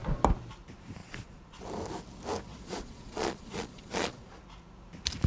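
A kitchen knife saws through a slice of wooden 'toast' in about six scraping strokes, roughly two a second. A single sharp knock comes near the end.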